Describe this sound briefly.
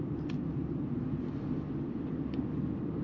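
Tyre and road noise inside the cabin of a Mercedes EQB 350 4MATIC electric SUV as it speeds up and cruises.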